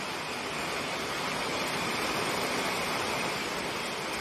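Heavy rain and wind, a steady rushing hiss that swells a little partway through.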